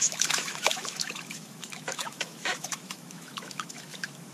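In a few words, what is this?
water splashing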